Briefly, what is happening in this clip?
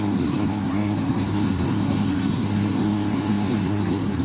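Hydraulic excavator's diesel engine running steadily, a constant low hum that does not change pitch.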